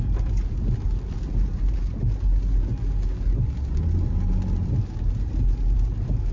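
A car driving on a wet road, heard from inside the cabin: a steady low rumble of engine and road noise.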